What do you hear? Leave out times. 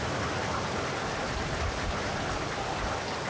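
Heavy rain falling steadily, a dense even hiss of drops on surfaces.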